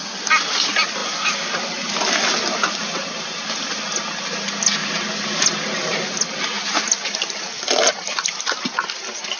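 Wild birds calling: a run of short, high, falling chirps about once a second, and a louder flurry of sharp calls and clicks near the end.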